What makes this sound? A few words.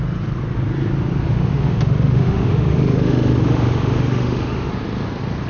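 minivan engine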